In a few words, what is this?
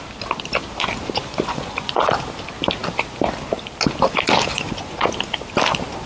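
footsteps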